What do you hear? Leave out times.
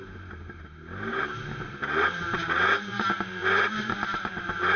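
Renault Mégane RS Mk2's turbocharged four-cylinder through a Ligne Devil aftermarket exhaust, heard close at its twin centre tailpipes.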